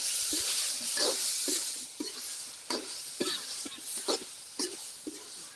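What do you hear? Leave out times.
Chopped stem-amaranth pieces frying with spices in an aluminium karai, sizzling steadily while a metal ladle stirs and scrapes the pan in regular strokes.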